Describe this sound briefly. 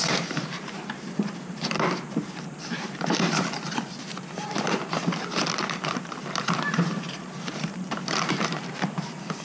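A cardboard cereal box being torn open by hand: sharp cardboard clicks and rips as the glued top flaps come apart.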